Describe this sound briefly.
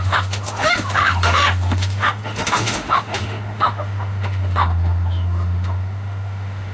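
Chickens clucking.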